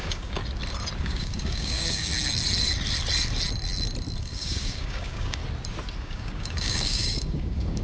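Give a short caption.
Fishing reel working while a barracuda is fought from a kayak.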